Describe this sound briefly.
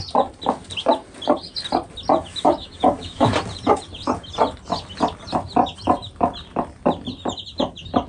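A mother hen clucking rapidly and steadily, the brooding cluck a hen makes to her newly hatched chicks.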